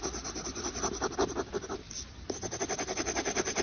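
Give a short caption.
Wax-based Prismacolor coloured pencil shading on smooth paper.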